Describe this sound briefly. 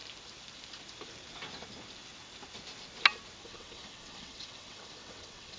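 Pet rats eating peas and fishing in a ceramic water bowl: faint, scattered small clicks and ticks.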